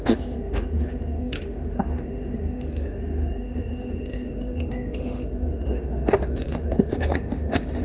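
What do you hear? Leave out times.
A person chewing mouthfuls of spicy instant ramen noodles and chewy rice cakes, with many small wet mouth clicks in quick, uneven succession. A faint steady low hum runs underneath.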